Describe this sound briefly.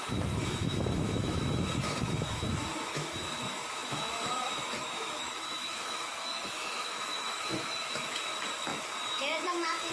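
Electric hand mixer running steadily with a high whine, its beaters whipping a white foamy meringue mixture in a stainless steel bowl.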